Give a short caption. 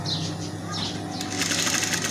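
An electric sewing machine runs with a steady hum.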